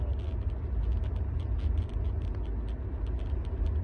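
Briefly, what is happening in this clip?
Road and engine noise inside a moving car's cabin: a steady low rumble.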